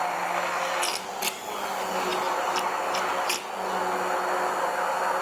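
Bamix stick blender running steadily with its blade head submerged in liquid glaze in a glass bowl, emulsifying it. A few sharp clicks sound over the motor in the first few seconds.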